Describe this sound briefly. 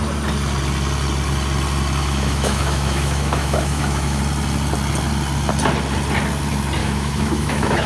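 Diesel engine of a Caterpillar tracked excavator running steadily while it digs.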